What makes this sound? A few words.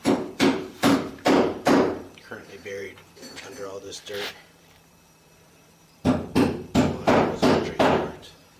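knocking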